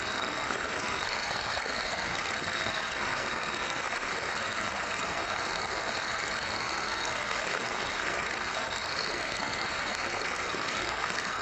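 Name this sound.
river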